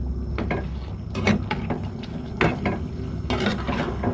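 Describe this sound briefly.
Metal spatula stirring thick chicken-and-potato rendang sauce in a frying pan, with repeated clinks and scrapes against the pan over the low sound of the simmering sauce.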